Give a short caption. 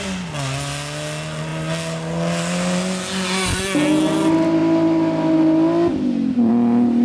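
Rally car engines driven hard on a tarmac special stage, the engine note repeatedly dropping and climbing again as the cars brake and accelerate.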